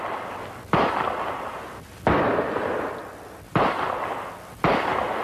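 A revolver fired five times in slow succession at a target, about a shot every second and a half. Each shot is a sharp crack followed by an echo that dies away.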